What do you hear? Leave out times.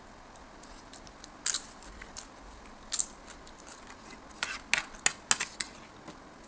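Metal spoons clicking and scraping against ceramic plates, with chewing.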